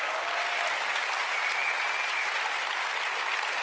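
Audience applauding, a steady, dense clapping.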